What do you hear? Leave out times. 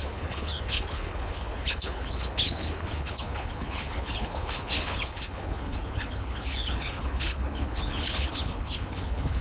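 Mixed aviary finches and waxbills chirping and calling, many short, high chirps overlapping throughout.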